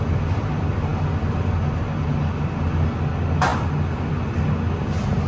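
Otis Gen2 Regen lift car running down with a steady low hum inside the car. A click comes about three and a half seconds in as it arrives at the floor, then a louder, brief ringing clack near the end as the sliding doors open.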